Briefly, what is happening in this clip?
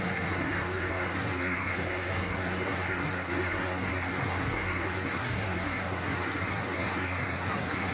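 Small rice milling machine running steadily while milling rice: a constant mechanical hum with a steady higher tone over it.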